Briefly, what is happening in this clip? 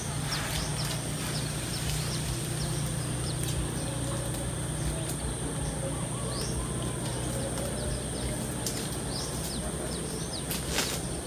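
Outdoor orchard ambience: birds giving many short, high chirps over a steady high insect whine and a low steady hum.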